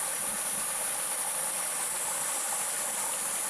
TaoMi River, 紙寮坑桃米里 - The sound of the river
Insect sounds, The sound of the river, The sound of thunder
Zoom H2n MS+XY +Spatial audio
Nantou County, Taiwan, 27 July 2016, 15:58